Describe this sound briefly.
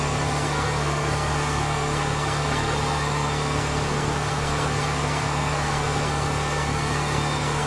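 Mitsubishi Lancer Evolution engine idling, a steady low hum that holds one pitch with no revving.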